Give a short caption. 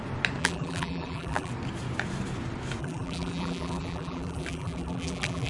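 Stiff paper sleeve and cards of an iPhone documentation pack being handled and slid apart: soft rustling with a few sharp paper clicks, over a steady low background hum.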